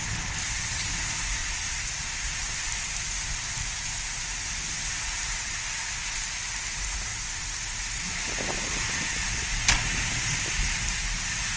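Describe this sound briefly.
Heavy thunderstorm rain falling steadily as a dense hiss. Scattered sharp knocks sound through it.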